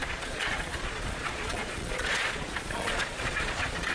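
Stiga table hockey game in play: irregular sharp plastic clicks and clatter of the puck and figures, with rattling from the rods being pushed and spun.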